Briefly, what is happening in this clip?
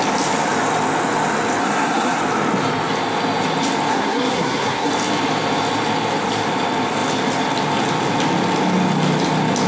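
Water running steadily from a tap into the shampoo basin, a constant rushing with a faint steady hum.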